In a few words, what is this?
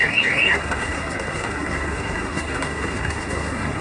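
baler buzzer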